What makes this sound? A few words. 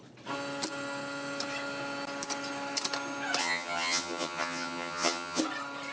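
machine hum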